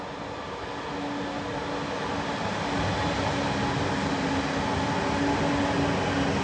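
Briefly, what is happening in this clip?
Two coupled electric multiple units (EN99 and EN64) running past a station platform, with wheel-on-rail rumble and a steady electric hum. It grows louder as the train comes near, holds.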